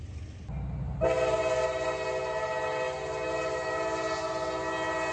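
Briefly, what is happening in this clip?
Diesel freight locomotive air horns sounding multi-tone chords over the low rumble of a passing train.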